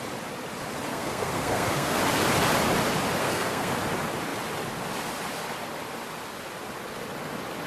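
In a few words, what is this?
ocean waves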